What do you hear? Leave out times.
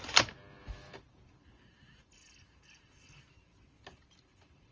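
iBook clamshell's CD-ROM drive spinning up and seeking a freshly inserted disc: scattered clicks and a thump.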